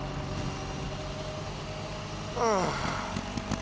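BMW R1200 GS Adventure's boxer twin engine running steadily at cruising speed, heard from the rider's seat along with the rush of riding wind. About two and a half seconds in, a brief sound falls steeply in pitch.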